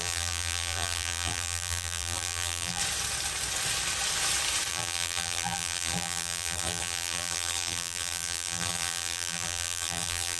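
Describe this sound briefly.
Sliced bitter melon sizzling in hot oil in a frying pan while a spatula stirs and turns it, with scattered light knocks and scrapes of the spatula on the pan and one sharper knock late on.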